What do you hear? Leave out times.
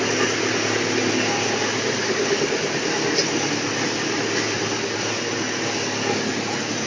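Industrial wood chipper running with its feed conveyor: a steady mechanical drone with a constant low hum.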